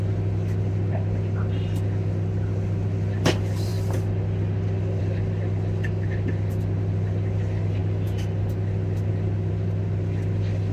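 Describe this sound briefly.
A steady low electrical hum.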